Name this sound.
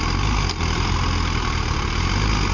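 tractor engine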